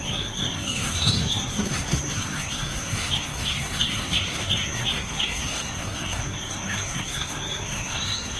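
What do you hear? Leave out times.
Guinea pig chewing fresh green grass close to the microphone: steady, irregular crunching and rustling of the blades.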